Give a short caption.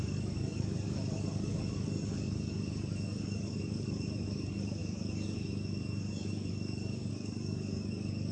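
Insects droning steadily at a high pitch over a continuous low hum.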